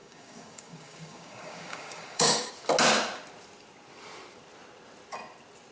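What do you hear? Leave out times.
Hand work with metal pliers on a rubber boot of a steering shaft.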